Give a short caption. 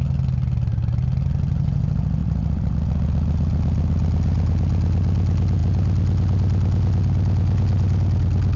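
Harley-Davidson Softail's 124-cubic-inch S&S Evo V-twin running at low revs, a deep steady note.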